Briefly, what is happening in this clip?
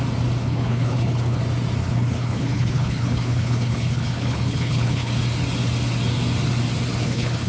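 N scale model train running on its track, heard as a steady low hum with a faint whir over it.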